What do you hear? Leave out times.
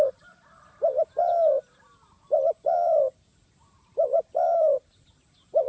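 Spotted dove cooing.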